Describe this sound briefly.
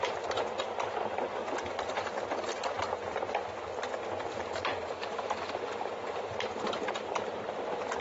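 Fireplace fire crackling softly: a faint steady hiss with scattered pops and snaps.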